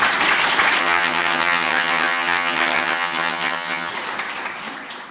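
Audience applauding at the close of a talk, a dense patter of many hands clapping that begins to fade near the end.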